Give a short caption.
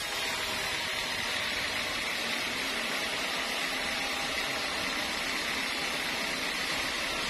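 Sawmill machinery running steadily, giving a constant mechanical noise.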